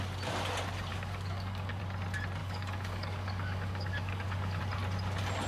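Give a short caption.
Dump truck's diesel engine running steadily as its hydraulic tipper holds the bed raised.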